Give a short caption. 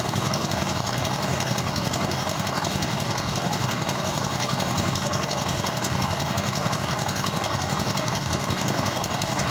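Engine of a towable concrete mixer running steadily.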